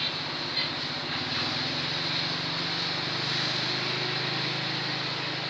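Diesel railcar's engine idling with the train standing still: a low, pulsing drone that grows a little louder about two and a half seconds in.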